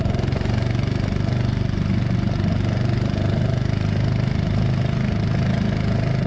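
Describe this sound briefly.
Engine of a small towing vehicle running steadily at travelling speed while it pulls a chain-link fence drag, weighted with cinder blocks, over a dirt and gravel road.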